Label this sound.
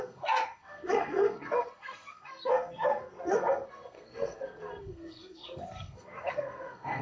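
dog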